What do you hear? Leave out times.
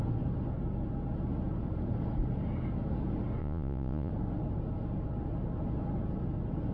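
Car driving at highway speed, with a steady low rumble of tyres and engine.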